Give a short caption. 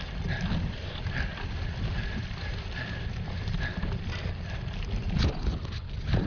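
Wind buffeting the microphone over the noise of gravel-bike tyres on a rough, rocky trail, broken by frequent sharp knocks and rattles as the bike jolts over bumps.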